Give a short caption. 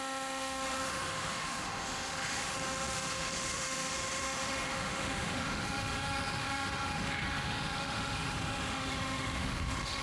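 HobbyKing Super G RC autogyro in flight, its electric motor and propeller giving a steady high whine.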